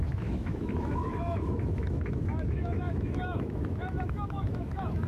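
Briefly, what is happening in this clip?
Wind buffeting the microphone, under many overlapping excited shouts and cheers from players and spectators after a goal.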